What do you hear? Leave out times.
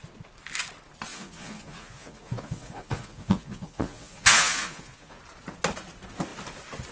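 Sheep-feeding chores in a barn: scattered knocks and clicks from a plastic feed bucket and footsteps on straw, with three short rushing hisses of feed going into or out of the bucket.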